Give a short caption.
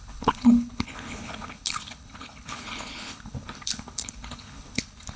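Close-miked eating of steamed meat dumplings (manti).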